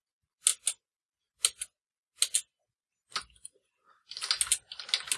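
Computer keyboard keystrokes: a few separate key presses about once a second, then a quick run of typing near the end.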